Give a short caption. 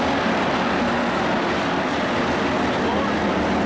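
Hobby stock cars' V8 engines running hard at steady high revs as they race around a dirt oval, heard from the stands.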